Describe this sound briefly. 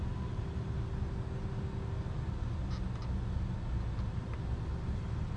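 A steady low background rumble.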